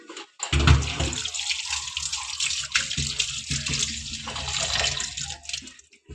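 Kitchen tap water running into a plastic bowl of sliced potatoes in a steel sink as they are rinsed. It starts about half a second in after a faint trickle, runs steadily, and stops near the end.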